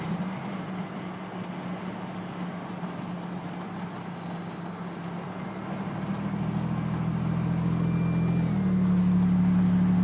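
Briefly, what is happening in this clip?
Turbocharged engine of a heavy SUV heard from inside the cab, pulling loudly under hard acceleration.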